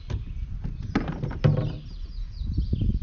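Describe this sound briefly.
Half a dozen sharp hollow knocks and thunks.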